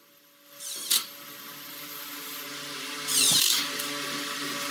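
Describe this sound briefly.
Cordless impact driver driving screws through caster-wheel mounting plates into pallet wood. It opens with a brief rapid hammering that cuts off sharply. After a pause the motor runs again, building up.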